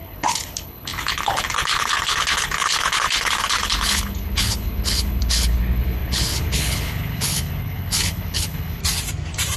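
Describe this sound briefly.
Aerosol spray paint can spraying paint onto a masked steel axe head.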